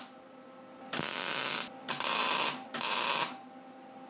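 Wire-feed welder tack-welding steel flat bar: three short bursts of welding arc, each under a second, with the tail of another burst right at the start.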